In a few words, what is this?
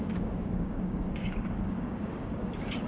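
footsteps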